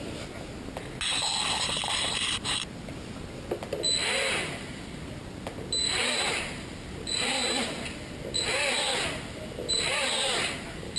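Blade Nano QX micro quadcopter's small motors whining up in a sudden burst of about a second and a half. They then spool up and down in short throttle blips, six times, about every second and a half, each swelling and fading with a thin high whine.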